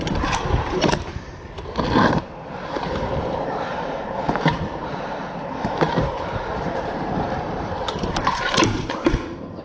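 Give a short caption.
Stunt scooter's wheels rolling over concrete, a continuous rolling noise broken by many sharp clacks and knocks of the deck and wheels hitting the ground on hops and landings.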